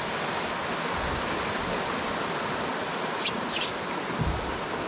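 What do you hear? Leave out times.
Steady rush of water from a small waterfall and its run-off, with a few sharp knocks and splashes from a wooden canoe being boarded and paddled: the paddle bumping the hull and dipping into the water.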